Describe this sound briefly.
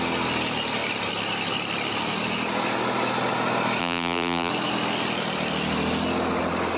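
Tractor engine running under load as the tractor pushes sand with a rear blade.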